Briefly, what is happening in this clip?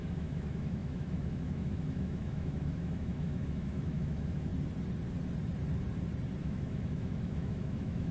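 A steady low rumbling drone with a light hiss above it, even in level and without breaks.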